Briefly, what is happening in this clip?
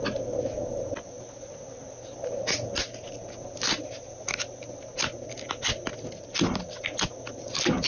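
Slime being handled by hand: sticky clicks and crackling pops as glossy slime is stretched, pressed and pulled from its tubs.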